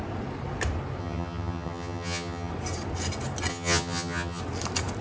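A kitchen knife scraping and cutting a raw fish: short, irregular scrapes and clicks, starting about two seconds in and coming more often toward the end.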